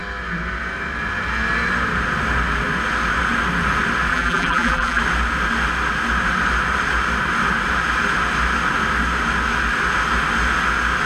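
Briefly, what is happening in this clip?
Snowmobile getting under way.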